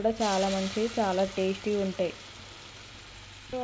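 Dough dropped into hot cooking oil in a steel frying bowl. The oil bursts into a loud sizzle about a third of a second in, then settles over the next two seconds to a quieter, steady frying hiss.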